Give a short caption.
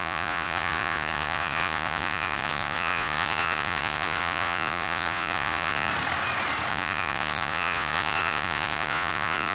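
Steady tractor engine running.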